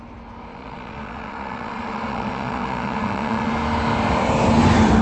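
A car approaching and driving past with a steady engine hum, growing louder to its closest point about five seconds in.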